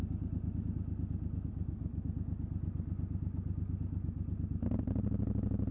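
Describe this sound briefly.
Triumph Scrambler 1200 XC's 1200 cc parallel-twin engine heard from the rider's seat, running at low speed in traffic with several short pulls on the throttle and lower, quieter running between them.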